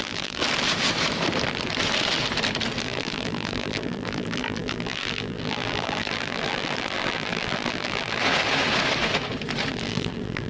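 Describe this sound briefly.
Dried cabbage flakes poured and shaken into a plastic vacuum-sealer bag.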